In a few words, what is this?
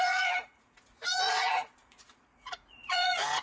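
peafowl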